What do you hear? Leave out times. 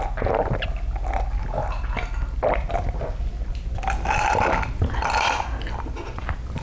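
Close-miked chewing of seasoned raw beef tartare (yukhoe).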